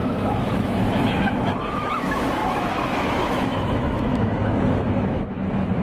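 Mine-train roller coaster rumbling and clattering along its track at speed, heard from a seat in the moving car with wind on the microphone.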